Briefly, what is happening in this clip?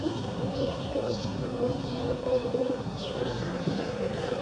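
T-41D Mescalero light propeller plane droning high overhead, a steady distant hum that wavers a little in pitch. Several short bird chirps sound over it.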